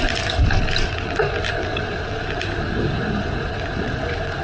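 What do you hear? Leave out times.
Bicycle in motion: a steady rumble of tyres and wind.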